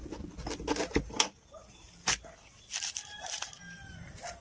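Small knife cutting into a fresh banana leaf stalk: a quick series of crisp cuts and snaps over the first second and a half, one more sharp snap about two seconds in. After that comes quieter handling as the stalk pieces are pressed together.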